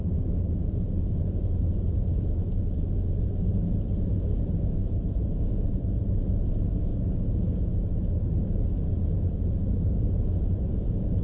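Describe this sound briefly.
Steady low rumble of road and engine noise inside a car cruising at expressway speed on a rain-soaked road, with a fainter hiss of tyres on the wet surface.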